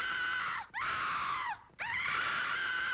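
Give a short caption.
A person screaming over and over.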